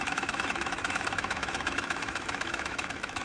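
Treadle sewing machine running fast, its needle and shuttle mechanism making a rapid, steady clatter.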